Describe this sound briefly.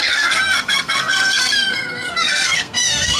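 A flock of laughing gulls calling excitedly as they crowd in to be fed, with many short rising-and-falling calls overlapping in quick succession.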